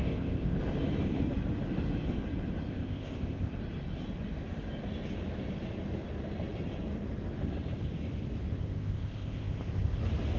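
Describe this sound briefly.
Freight cars of a CSX manifest train rolling past: a steady, loud rumble of steel wheels on the rails.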